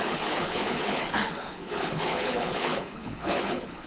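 Hand scrubbing of the greasy underside of a stainless-steel kitchen chimney hood, a pad rubbed back and forth in even strokes about three a second. The strokes grow softer after about three seconds.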